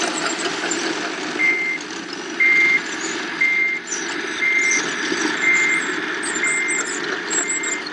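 Reversing beeper of an RC scale Liebherr 634 crawler loader, a single high beep about once a second starting about one and a half seconds in, over the steady running noise of the model's drive.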